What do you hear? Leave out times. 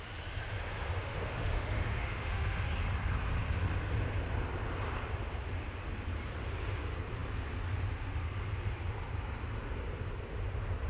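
Jet engines of an Airbus A330-200.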